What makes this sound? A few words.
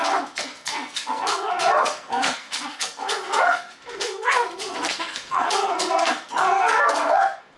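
dog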